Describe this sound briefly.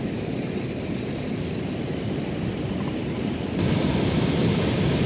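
Steady rushing beach ambience of wind and surf, with no distinct events.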